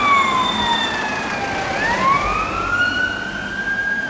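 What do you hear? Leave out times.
Police car siren on a slow wail.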